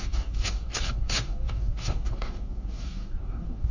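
A deck of tarot cards being shuffled: a quick run of card clicks and flutters for the first two and a half seconds or so, then only faint handling.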